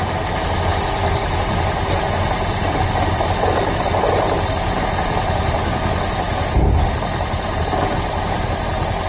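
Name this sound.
car engine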